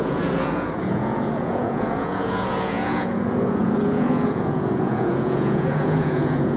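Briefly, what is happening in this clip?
A pack of BriSCA F1 stock cars' V8 engines racing, loud and continuous.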